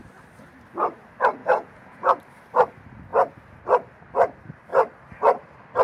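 Yellow Labrador-type dog barking in a steady string, about two barks a second, starting about a second in. It is the hold-and-bark of a protection-trial dog sitting at a blind and barking at the helper hidden behind it.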